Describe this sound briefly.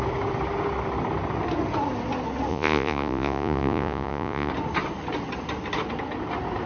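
JCB 86C-1 midi excavator running with its diesel engine under load and a hydraulic whine that repeatedly rises and falls in pitch as the machine is worked. Scattered short knocks and clanks come through over the top.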